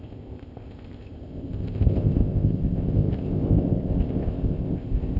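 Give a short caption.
Mountain bike descending a rough dirt singletrack: tyres rolling and chattering over dirt and rocks, with wind rumbling on a helmet-mounted camera's microphone and a few clicks from the bike.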